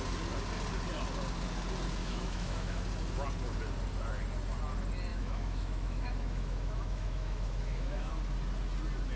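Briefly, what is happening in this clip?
Background chatter of people mingled with a steady low hum, with no close speech.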